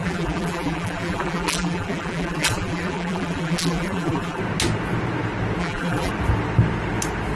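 Knuckles cracking: a series of sharp pops about once a second, with a duller, louder knock near the end, over a steady low hum.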